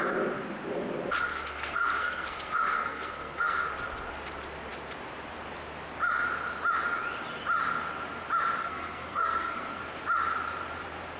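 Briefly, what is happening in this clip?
Crows cawing.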